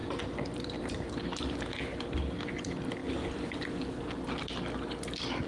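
Close-up eating sounds: chewing and wet mouth noises with scattered sharp clicks and small cracks as crab leg shells are pulled apart by hand.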